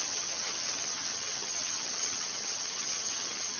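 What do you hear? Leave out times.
Torrential rain pouring down steadily, a dense, even rushing hiss.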